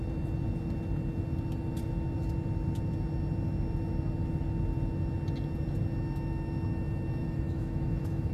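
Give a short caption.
Airbus A319 cabin noise while taxiing to the gate: a steady low rumble of idling jet engines and air-conditioning.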